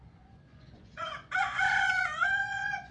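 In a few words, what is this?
rooster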